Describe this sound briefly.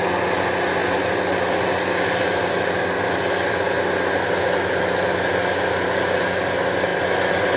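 New Holland tractor engines running steadily under load as they pull an AVR Apache four-row trailed potato harvester and its unloading trailer through the field.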